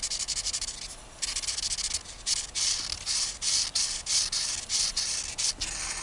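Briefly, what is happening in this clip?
A coloring tool scratching back and forth across a paper coloring page: long stretches of rapid rubbing strokes broken by brief pauses.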